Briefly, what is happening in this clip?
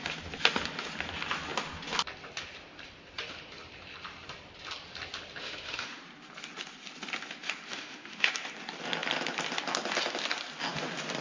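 Paper rustling and crinkling as a sheet is handled in gloved hands.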